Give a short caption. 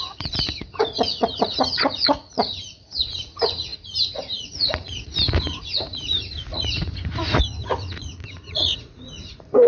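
A flock of chickens with chicks.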